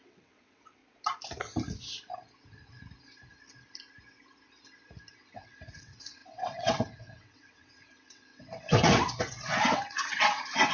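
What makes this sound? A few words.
water splashing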